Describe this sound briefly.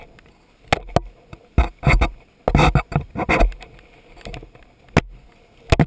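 Paintball marker shots: sharp pops fired irregularly, some alone and some in quick groups of two or three.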